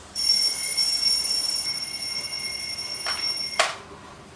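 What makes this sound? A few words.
alarm clock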